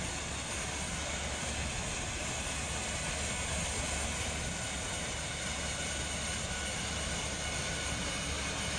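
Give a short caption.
Rover 1S60 60 hp gas turbine running steadily under load while the tractor pulls a rototiller, a continuous jet-like rush with a steady high whine on top.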